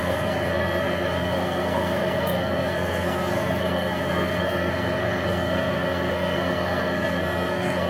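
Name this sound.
hum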